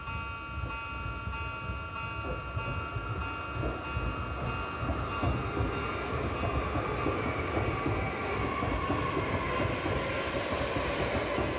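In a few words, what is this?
train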